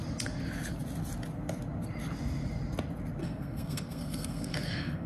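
Baseball trading cards being flipped and slid through the hands one after another: faint scattered clicks and rustles of card against card over a low steady room hum.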